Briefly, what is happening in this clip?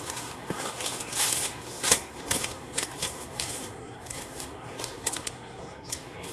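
Hands handling a corrugated cardboard mailer and paper.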